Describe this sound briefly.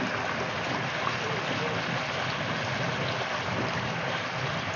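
Hot oil in a turkey fryer pot bubbling and sizzling steadily around a whole turkey that has just been lowered in.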